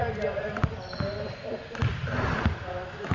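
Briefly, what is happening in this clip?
A basketball bouncing again and again on an indoor court floor during a one-on-one game, with men talking over it.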